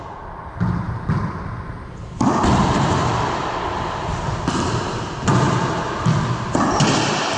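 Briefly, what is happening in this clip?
Racquetball rally: a hollow rubber ball struck by racquets and smacking off the walls and floor again and again, each hit echoing in the enclosed court.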